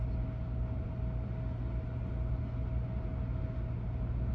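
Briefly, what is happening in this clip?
Cabin noise of an MTR Airport Express Adtranz-CAF A-Train running at speed.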